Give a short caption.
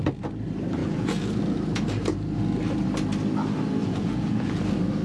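Boat's outboard motor running steadily with a low, even hum.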